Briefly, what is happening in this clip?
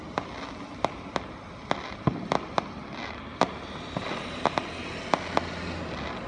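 Fireworks going off: many sharp bangs and pops at irregular intervals.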